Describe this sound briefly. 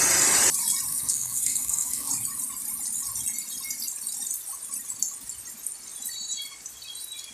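Heavy rain pouring down onto waterlogged ground, a loud dense hiss.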